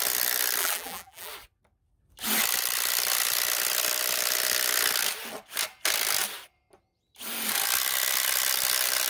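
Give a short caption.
Kobalt XTR 24V brushless impact driver boring six holes one after another through a wooden board with a 1-inch Irwin Speed Bore spade bit, running hard under load.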